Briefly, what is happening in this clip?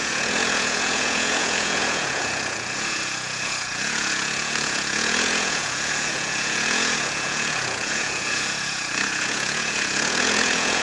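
Enduro motorcycle engine running hard, its revs rising and falling as the throttle is worked.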